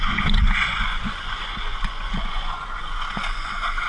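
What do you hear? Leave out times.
Pool water sloshing and gurgling around a camera held at the water's surface.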